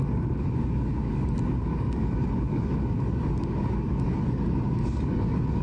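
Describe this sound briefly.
Steady cabin roar of a Boeing 737-900ER in flight, heard from a window seat beside the wing: engine and airflow noise with a thin, steady whine from its CFM56-7B turbofan engines.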